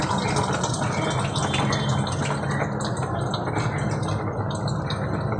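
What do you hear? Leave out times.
Fish soup boiling in a pan: faint, steady bubbling with small pops of bursting bubbles.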